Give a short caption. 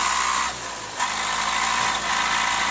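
TAF articulated forestry skidder's diesel engine revving up and down again and again under load, its pitch rising and falling, with a higher whine at each peak.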